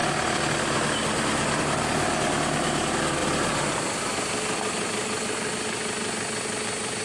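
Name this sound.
vehicle engine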